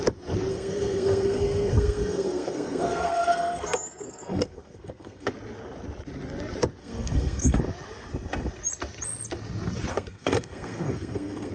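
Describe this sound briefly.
Razor electric dirt bike being ridden on a dirt road: a steady running rumble.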